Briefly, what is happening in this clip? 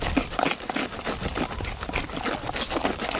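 Wire whisk stirring flour in a bowl.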